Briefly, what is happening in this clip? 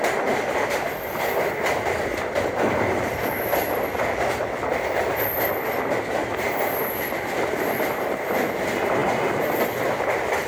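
Zakariya Express passenger coach running across a steel truss railway bridge: a steady loud rumble and clatter of wheels on rail, with a thin high whine of wheel squeal held throughout.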